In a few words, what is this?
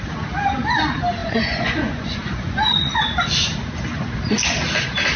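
dog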